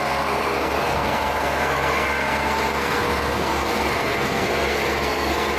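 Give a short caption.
Steady mechanical drone with a rushing hiss: a pneumatic blower plant conveying cattle-feed nuts through pipes into a ship, with tipper truck engines running.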